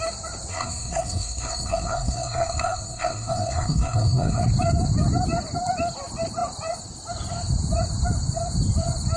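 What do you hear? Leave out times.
Hounds giving voice in a steady run of barks while running a rabbit.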